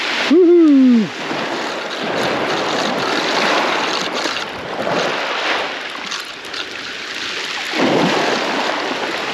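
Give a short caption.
Small waves breaking and washing over a shingle beach.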